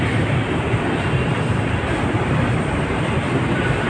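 Steady urban background noise with a low rumble and no distinct events.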